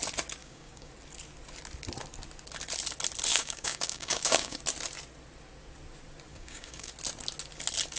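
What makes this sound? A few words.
foil wrapper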